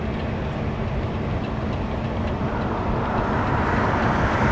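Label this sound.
vehicle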